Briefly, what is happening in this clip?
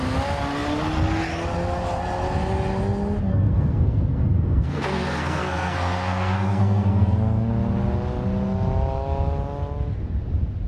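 Nissan Micra rally car's engine running hard under acceleration, its pitch climbing in long sweeps through the revs.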